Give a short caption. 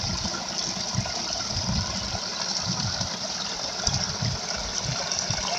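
A small stream trickling and flowing between rocks: a faint, steady rushing hiss, with a few scattered low thumps.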